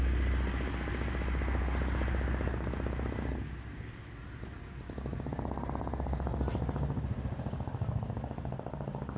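Steady low engine rumble with a rapid pulse, dipping in loudness for a moment about three to five seconds in and then coming back.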